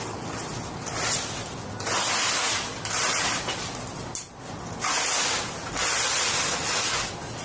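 Wind noise on the microphone: irregular whooshing gusts, each about a second long, with one sharp click about four and a half seconds in.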